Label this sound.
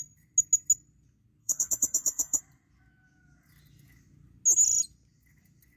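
hanging parrot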